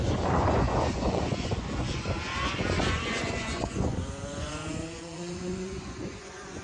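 Go-kart engines running on the track, their pitch rising and falling as the karts speed up and slow for the corners. The first half is dominated by a rushing noise with low rumble, and a single sharp click comes about halfway through.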